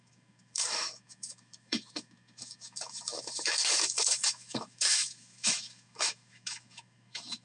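A sealed trading-card hobby box being torn open by hand: an irregular run of crackles, rips and clicks from its packaging and cardboard, loudest about three and a half seconds in.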